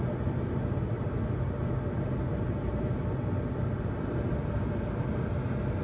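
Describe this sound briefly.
Turboprop aircraft's engine and propeller running steadily, heard from inside the passenger cabin: a low hum with a constant higher tone above it.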